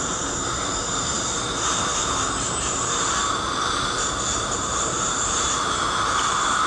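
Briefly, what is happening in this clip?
Ultrasonic dental scaler running continuously against the teeth, a steady high-pitched whine with the hiss of its water spray and the dental suction.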